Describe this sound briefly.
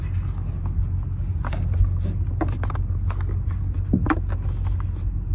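A hard plastic waterproof phone case being snapped together and squeezed around its edges by hand, giving a handful of sharp plastic clicks and snaps at irregular moments, over a steady low rumble.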